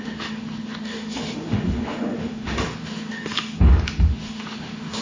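Metal fork clicking and scraping on a plate during eating, as quiet scattered ticks over a faint steady hum, with two dull low thumps about four seconds in.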